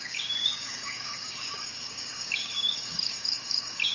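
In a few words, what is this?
chirping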